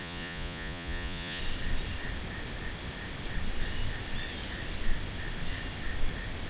Forest Morning #1
Stereo field recording taken at 6AM deep in the woods of rural North Carolina on the eastern seaboard of the United States. Largely free of human sounds.
ambiance, ambience, birds, breeze, field-recording, insects, nature